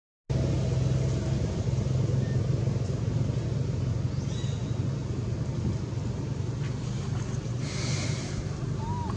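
Steady outdoor background noise, a low rumble with hiss, after a brief dropout to silence just after the start. A short chirp comes near the end.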